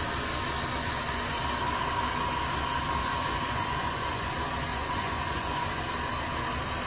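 Handheld hair dryer running steadily: a constant rush of blown air with a thin, steady whine.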